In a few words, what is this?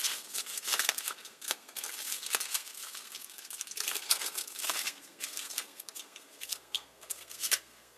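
aluminium foil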